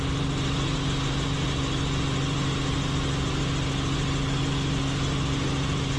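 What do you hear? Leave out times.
Helicopter in flight: a steady, loud drone of engine and rotors, with a constant low hum and a thin high whine.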